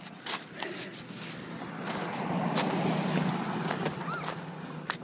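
A car going by on the street, its noise swelling over a couple of seconds and then fading. Scattered knocks and crunches of footsteps in snow run over it.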